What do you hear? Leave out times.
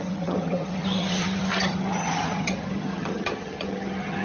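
Scattered light metallic clicks and ticks as the compound slide feed handle of a Sieg SC3 mini lathe is turned by hand to check the gib adjustment, over a steady low hum.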